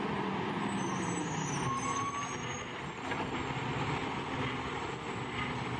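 McNeilus automated side-loader garbage truck running at the curb as its arm reaches out for a cart, with a brief high squeal about one and a half seconds in.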